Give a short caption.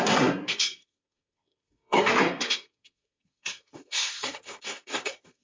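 White acrylic-finish cabinet panels being handled, knocked together and set down during carcass assembly.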